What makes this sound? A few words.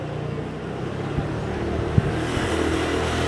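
ball strike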